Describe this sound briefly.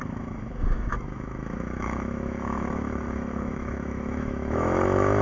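Dirt bike engine running steadily on a trail, with a string of sharp knocks and clatters as it goes.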